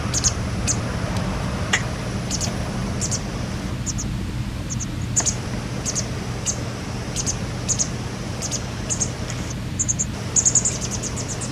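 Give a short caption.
White wagtail fledglings giving high, rapid begging chirps in short irregular bursts while being fed, over a steady low hum.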